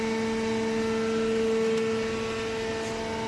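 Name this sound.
hydraulic baler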